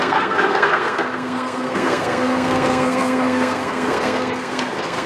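Large excavator running, a steady engine drone over a dense mechanical noise.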